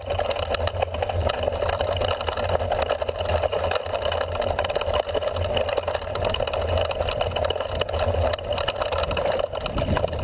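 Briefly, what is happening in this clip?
Mountain bike rolling over a dirt trail, heard through a seatpost-mounted camera: a steady rumble of wind and tyres on the ground, with constant small rattles and knocks from the bumps.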